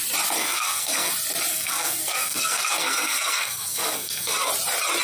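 A spoon stirring and scraping onions and spices frying in oil in a metal kadhai, in repeated strokes over a light sizzle.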